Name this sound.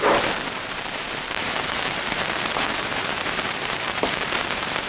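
knock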